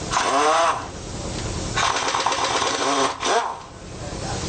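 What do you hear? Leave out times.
Air tool, most likely an air ratchet, running in three short bursts with a whine that rises and falls, as bolts are backed out of an Evinrude/Johnson 60-degree V6 outboard powerhead during teardown.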